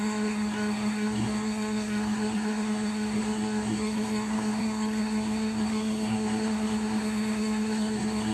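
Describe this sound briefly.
Carbon quadcopter's electric motors and propellers droning steadily close to the onboard camera, with a regular pulsing in the sound.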